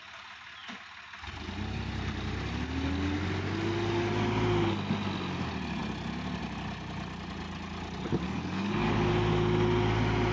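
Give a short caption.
Sonalika DI-50 RX tractor's diesel engine running as it is driven in deep wet mud.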